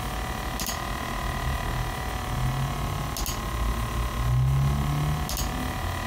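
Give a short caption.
MSI GS65 gaming laptop's cooling fans running very faintly and steadily: a soft hiss with a thin, steady whine. Four sharp clicks stand out over it.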